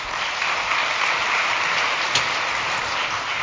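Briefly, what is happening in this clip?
A large audience applauding.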